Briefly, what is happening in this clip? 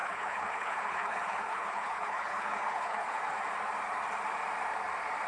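HO-scale model goods train running past at a steady speed, pulled by a consist of model diesel locomotives: an even running noise of wagon wheels on the rails and the locomotives' motors.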